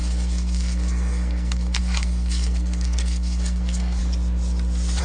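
Pokémon trading cards being slid and flicked through in the hands one after another: faint scattered card clicks and rustles over a steady low hum.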